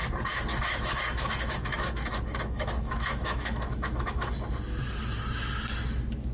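A small metal scratching tool scraping the coating off a paper lottery scratch ticket in quick repeated strokes. The scraping eases off about three and a half seconds in, and a few light clicks follow near the end.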